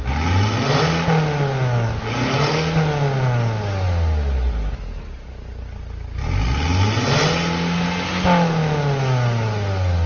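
Mercedes-Benz W204 C250's engine through a Fi Exhaust system with Y-pipes and a valvetronic muffler, revved up and let fall back three times, the third rev climbing more slowly and held longer.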